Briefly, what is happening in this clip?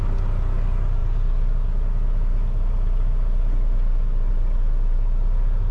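Semi truck's diesel engine running at low speed, heard from inside the cab, as the truck reverses a trailer into a dock.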